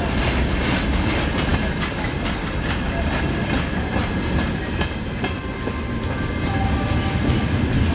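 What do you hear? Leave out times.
Freight train wagons (loaded flatcars, hoppers and open gondolas) rolling past at speed: a steady rumble with the clickety-clack of wheels over the rail joints.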